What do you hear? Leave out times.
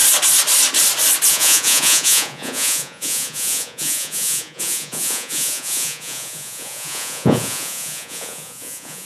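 Hand sanding block rubbed in quick back-and-forth strokes over the steel fender of a 1963 Chevy C10, block-sanding primer after dents were hammered out.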